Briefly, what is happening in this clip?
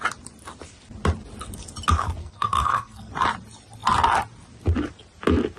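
Soaked chalk being bitten and chewed.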